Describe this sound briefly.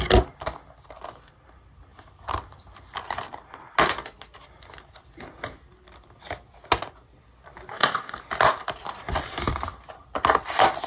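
Crinkling and tearing of the plastic wrap on a DVD case, with scattered clicks and taps as the plastic cases are handled, in irregular bursts.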